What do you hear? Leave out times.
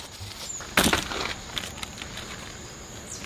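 Rustling and clattering of objects being handled.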